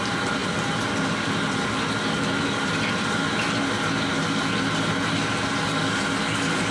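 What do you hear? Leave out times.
Tormach CNC lathe drilling a hole with a large drill under flood coolant: coolant spraying and splashing against the enclosure window over steady machine tones from the spindle.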